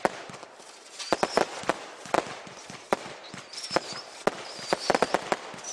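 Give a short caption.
The 'Real Steel' firework cake firing its sequence.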